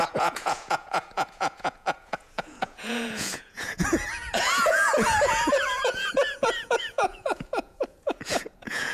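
Several people laughing together: rapid bursts of laughter that die down, swell again about four seconds in, then trail off into a few chuckles near the end.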